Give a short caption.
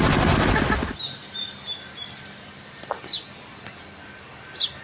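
Loud engine and airflow noise on the flight deck of a Dassault Falcon 900LX trijet during a low pass, with a rapid low pulsing.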